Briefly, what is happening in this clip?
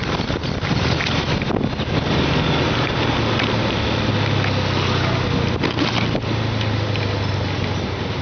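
Yamaha motorcycle engine running on the move, heard from the bike itself, with steady wind rush on the microphone; the engine note shifts up and down a few times as the speed changes.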